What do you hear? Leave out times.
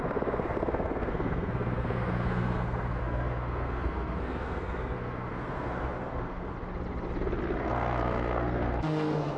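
Firefighting helicopter's engine and rotor running steadily overhead.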